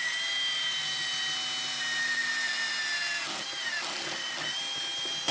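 Cordless drill running at speed, its bit boring into the plywood van floor. The whine falters and dips in pitch about two-thirds through, runs on again, then stops abruptly just before the end.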